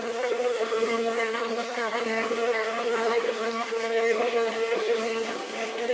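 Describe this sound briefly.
Bees buzzing.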